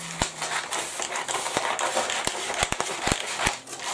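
A sheet of tracing paper crackling as it is handled and cut off the roll with scissors, with several sharp snips of the blades.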